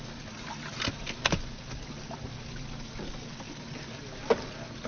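Water trickling and splashing, broken by a few sharp knocks and clatters, the loudest about a second in and another about four seconds in.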